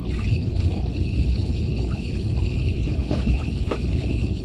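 Steady low wind rumble on the microphone, with choppy water washing against a small boat's hull.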